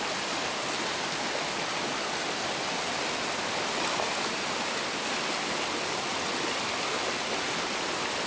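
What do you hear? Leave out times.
Mountain river running: a steady, even rush of water.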